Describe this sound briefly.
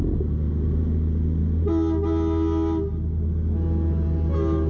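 Diesel engines of semi trucks rumbling past at parade pace, their pitch rising and falling.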